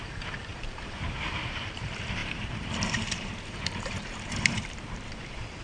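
Wind buffeting the microphone over small waves washing on the shore, with a few light clicks and knocks scattered through.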